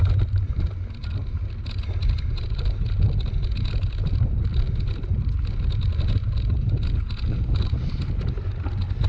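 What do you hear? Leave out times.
Mountain bike rolling over a rough grassy trail, heard from a camera mounted on the bike: a continuous low rumble with wind buffeting on the microphone, and frequent small clicks and knocks from the bike rattling over bumps.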